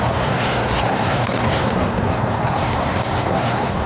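Footsteps of a person walking over a forest floor with patches of snow, uneven steps coming closer.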